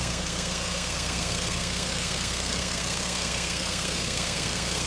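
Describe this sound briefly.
Engine of a walk-behind mini combine harvester running steadily while it cuts and threshes wheat: an even mechanical hum with a steady hiss above it.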